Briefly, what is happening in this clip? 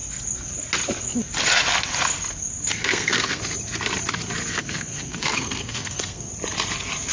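Insects chirring steadily in a high, thin, pulsing drone.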